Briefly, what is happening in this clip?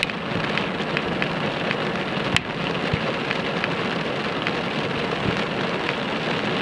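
Heavy rain drumming steadily on a car's windshield and roof, heard from inside the car.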